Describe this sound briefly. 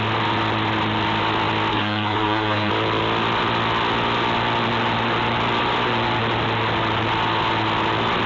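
Vehicle engine running steadily under loud tyre and road noise while driving fast on a gravel road, its pitch drifting up and down a little.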